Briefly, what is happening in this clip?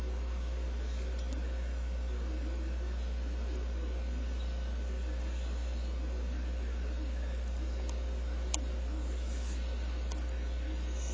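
A steady, unchanging low hum.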